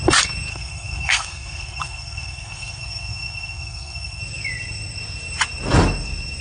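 Steady drone of insects, several high even tones together, broken by a few sharp clicks, the loudest about half a second in, and a soft low thump near the end.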